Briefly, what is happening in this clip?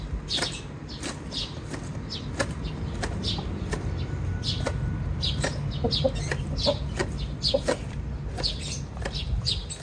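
Backyard chickens foraging among garden plants, with soft clucks and short high chirps repeating all through over a low rumble.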